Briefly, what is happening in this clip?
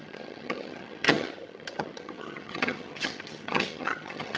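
Plastic body panel of a Honda PCX scooter being eased off by hand: scattered clicks, snaps and rubbing from the panel and its clips.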